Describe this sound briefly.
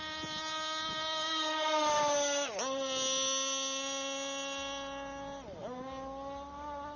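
Newly modified G300 two-stroke gas engine of a radio-controlled deep-V boat running at high revs, a high steady buzz.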